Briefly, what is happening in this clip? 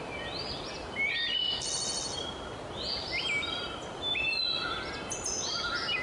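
Birds singing.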